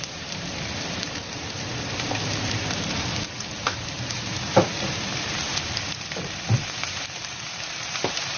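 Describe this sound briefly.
Cabbage, onion and ham stir-fry sizzling steadily in a frying pan.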